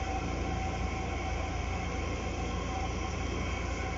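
Steady low rumble and hiss of room background noise, with no distinct events.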